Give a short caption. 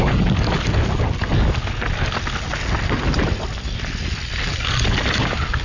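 Wind buffeting the microphone as a mountain bike descends a rocky dirt trail, with many quick knocks and rattles from the tyres and bike hitting stones and bumps.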